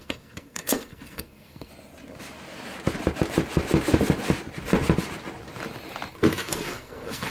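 Cardboard shoe box being handled and turned over: a scatter of light knocks, taps and scrapes, busiest from about three to five and a half seconds in.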